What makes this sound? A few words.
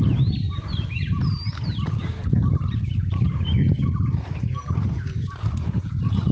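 goat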